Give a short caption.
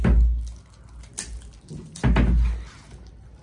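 Small cardboard juice boxes knocking and thumping on a tabletop as they are nudged, tipped and picked up.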